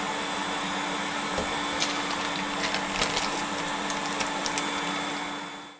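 Steady whirring of a small electric fan or blower with a low hum, a few light clicks over it; it fades and cuts off about five and a half seconds in.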